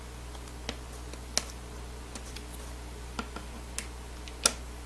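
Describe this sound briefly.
Scattered small clicks and ticks of a screwdriver and an iPhone 6's display and frame as the phone is opened by hand.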